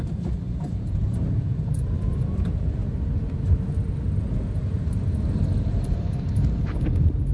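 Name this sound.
car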